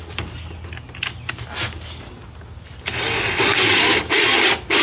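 DeWalt cordless driver running a screw through a plastic clamp into a wooden workbench, in several short bursts starting about two and a half seconds in, after a few faint handling clicks.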